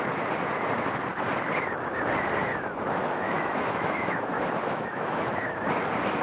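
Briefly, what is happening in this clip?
Boeing 757's twin jet engines at takeoff power as it accelerates down the runway: a steady heavy roar with a high whine that wavers in pitch, mixed with strong wind buffeting the microphone.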